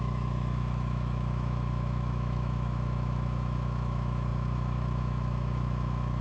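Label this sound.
generator engine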